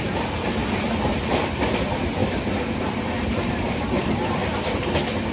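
Steady rumble of a running train heard inside the coach of the 12366 Patna Jan Shatabdi Express, with occasional clicks of the wheels over rail joints.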